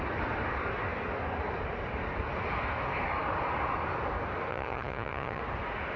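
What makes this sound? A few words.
aircraft engine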